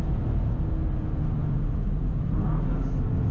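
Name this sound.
car engine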